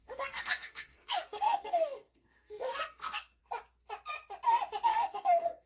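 Baby belly-laughing in repeated fits, several bursts of laughter with short breaks between them.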